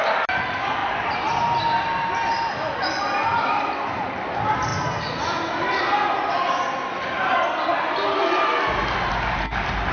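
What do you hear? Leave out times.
A basketball bouncing on a hardwood gym floor during live play, with indistinct voices of players and spectators echoing around the gym.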